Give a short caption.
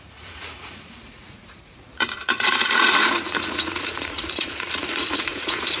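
Soy granules poured from a plastic bag into an aluminium stockpot.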